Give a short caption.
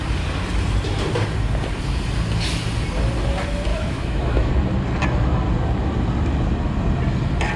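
Metal spatula scraping and stirring a thick, bubbling soybean-paste mixture in a large metal wok.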